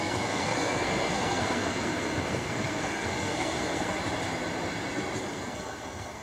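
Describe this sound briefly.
Ten-car ER9M electric multiple unit passing close by.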